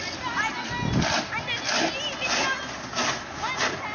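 Distant children's voices calling out high and short, with a regular crunch about twice a second that fits footsteps in packed snow.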